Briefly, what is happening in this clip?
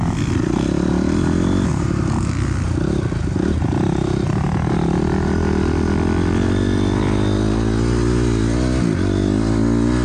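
Honda CRF250R dirt bike's single-cylinder four-stroke engine ridden hard on a motocross track.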